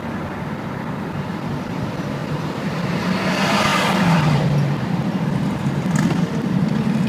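Car engine and road noise heard from inside the cabin as the car rolls slowly along, a steady low hum. About three and a half seconds in, a rushing sound swells and fades as a vehicle passes, and the engine hum dips in pitch for a moment.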